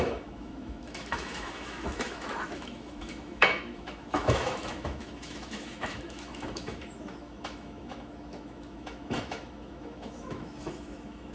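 Kitchen clatter: a handful of knocks and clunks from cupboard doors and cookware being handled, the loudest a sharp knock a little under three and a half seconds in, over a steady low hum.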